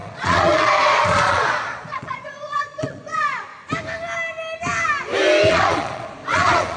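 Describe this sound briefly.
Children's kapa haka group performing a haka: many young voices shouting chanted lines in unison, in phrases broken by brief pauses, with sharp slaps and stamps through them.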